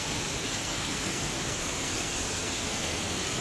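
Steady, even hiss of background noise with no distinct sound standing out.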